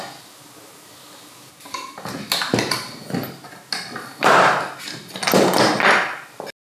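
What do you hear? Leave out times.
A steel rotary-hammer spindle assembly clinks and knocks against a steel puller frame as it is worked and lifted out. There are several separate metal knocks with short ringing and some scraping between them.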